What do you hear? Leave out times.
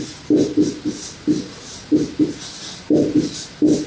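Marker pen writing on a whiteboard.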